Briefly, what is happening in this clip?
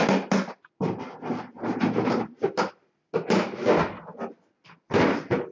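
Aluminium briefcase-style card box being opened and emptied: latches clicking, the lid moving, and hard plastic card cases knocking and sliding on a wooden table, in an irregular run of clicks, thunks and scrapes.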